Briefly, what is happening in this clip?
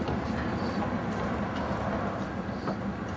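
Ex-Sierra Leone Railway Hunslet 2-6-2 tank locomotive No. 85 running slowly past with wagons: a steady rumble with slow, regular exhaust beats and the odd click of wheels over rail joints. It grows fainter as it moves away.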